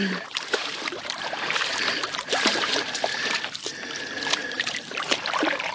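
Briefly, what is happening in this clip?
Shallow water splashing and sloshing around a hooked gilthead sea bream thrashing at a wading angler's feet, in many short irregular splashes.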